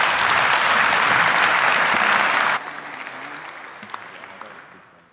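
Audience applauding. The clapping stops abruptly about three seconds in, and what remains dies away to near quiet.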